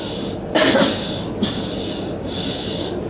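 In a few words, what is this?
cough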